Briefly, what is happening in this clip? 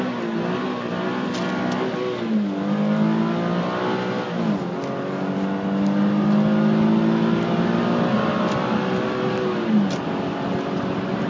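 Infiniti G37S's 3.7-litre V6 heard from inside the cabin under hard acceleration.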